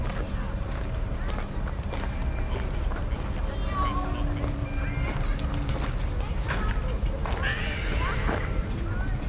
wolfsburg, autostadt, menschen + schaukeln am teich
besucher der autostadt auf schaukeln, absaugegeräusche dr teichanlage, im hintergrund klänge des wasserorchesters
soundmap:
topographic field recordings and social ambiences